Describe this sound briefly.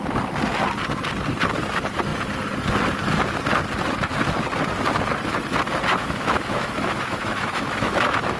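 Wind buffeting the microphone, with the steady running and road noise of a moving bus, heard at an open bus window.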